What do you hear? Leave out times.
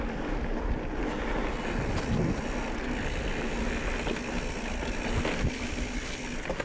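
Wind buffeting the microphone over the rolling rumble of mountain bike tyres on boardwalk planks, gravel and dirt trail, with a few sharp knocks and rattles from the bike.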